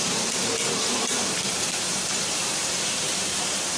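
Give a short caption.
Zeera papri dough rounds deep-frying in hot oil in a metal karahi, a steady sizzle. A wire skimmer clinks and scrapes against the pan now and then.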